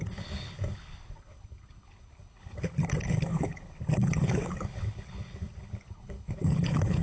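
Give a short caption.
Scuba diver breathing underwater through a regulator.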